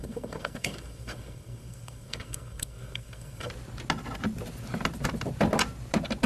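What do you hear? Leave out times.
Mostly quiet, with faint scattered clicks and taps of a Phillips screwdriver and a card reader being handled in an ATM's metal chassis during installation.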